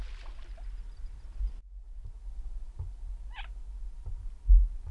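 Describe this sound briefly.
Ducks on the water calling with scattered short quacks over a steady low rumble.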